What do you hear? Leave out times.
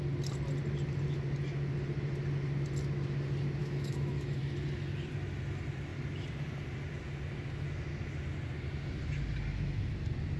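Hino bus heard from inside the passenger cabin at cruising speed: a steady low engine drone over road and tyre noise.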